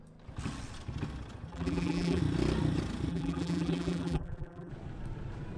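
Motorbike engine starting and running, louder from about two seconds in, with an abrupt change in the sound about four and a half seconds in.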